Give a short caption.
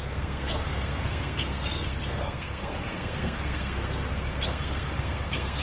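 Outdoor ambience fading in: scattered short, high bird chirps over a steady low hum.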